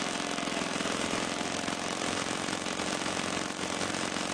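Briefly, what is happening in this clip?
Engine of a 1955 Bucyrus-Erie 15B cable shovel being cranked by its starter.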